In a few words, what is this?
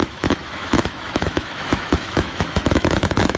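fireworks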